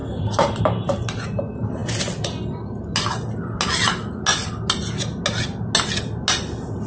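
Fried onion slices being tipped and scraped off a plastic utensil into a stainless-steel mixer-grinder jar: a run of irregular sharp clicks and short scrapes as the plastic knocks and drags against the steel rim.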